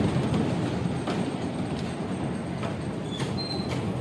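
Bumper cars driving around the arena floor: a steady rumble of the cars' wheels and motors, with a few light knocks and a brief high squeak near the end.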